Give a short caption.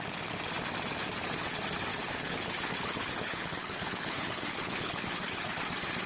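Small vintage stationary engines running steadily, each with a fast, even putter of firing strokes, heard in several short clips that cut abruptly one to the next.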